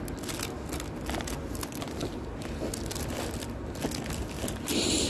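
Greeting cards in plastic sleeves crinkling and rustling as a hand flips through them, with a louder rustle about four and a half seconds in.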